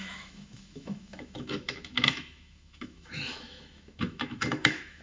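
Scattered clicks and light knocks as a car's windscreen wiper arm is handled and fitted onto its spindle on the plastic cowl, with a few brief rustles in between.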